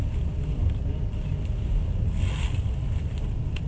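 Steady low rumble of a moving passenger train heard from inside the carriage, with a brief hiss about two seconds in and a couple of sharp clicks near the end.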